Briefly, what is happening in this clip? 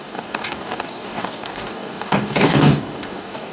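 Handling noise on a desk: a few light clicks and taps.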